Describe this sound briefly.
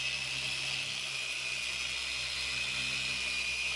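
Electric orbital polisher running steadily with a high whine, its soft foam pad buffing ultra-fine polish on a carbon fiber windshield: the final polishing stage.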